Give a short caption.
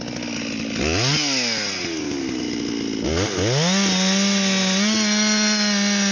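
Two-stroke chainsaw idling, revved in short bursts.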